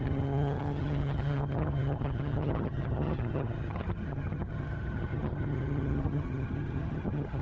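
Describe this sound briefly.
Kawasaki ZX-10R's inline-four engine through an Austin Racing aftermarket exhaust, pulling up through the revs several times with the pitch climbing on each pull and easing off in between.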